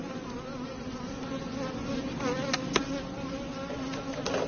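Honeybees buzzing as a faint, steady hum over an open hive. A few light clicks come about two to three seconds in and again near the end as the frames are worked with a hive tool.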